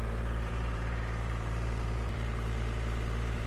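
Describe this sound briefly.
Yanmar 4T90 diesel engine running steadily at a fast idle.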